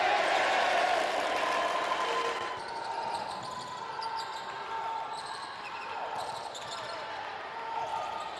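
Live basketball game sound in an arena: a basketball bouncing on the hardwood court against the crowd's noise. The crowd swells early on, settles, and swells again near the end.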